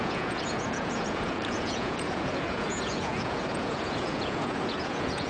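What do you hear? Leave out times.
Outdoor city-square ambience: a steady wash of traffic and crowd noise with many small birds chirping throughout.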